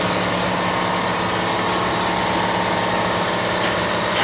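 Steady mechanical drone of machinery running in a detail bay: a low hum with a higher held tone above it, unchanging throughout.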